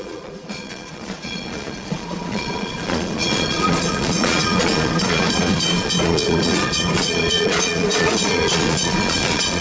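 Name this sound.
steam whistle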